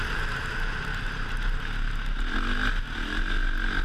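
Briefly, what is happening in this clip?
KTM dirt bike engine running under way.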